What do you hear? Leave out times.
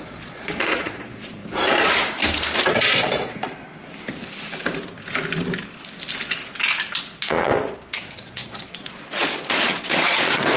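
Irregular knocks, clunks and scraping of things being handled and moved about, some sharp, some longer and rustling.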